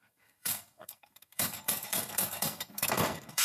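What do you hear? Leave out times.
Small hammer striking the glass front of a wall-mounted break-glass box: two single knocks.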